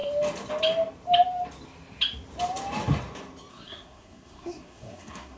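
Wordless vocal groaning, a drawn-out 'ウェ～' ('ugh'), as a few short held notes that creep upward in pitch. A brief rising squeak follows, with scattered knocks and rustling around the voice.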